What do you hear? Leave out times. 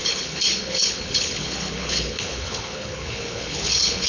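Handling noise from a carbon fishing rod being turned and moved in the hands.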